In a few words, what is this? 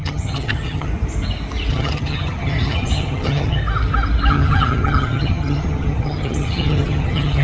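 birds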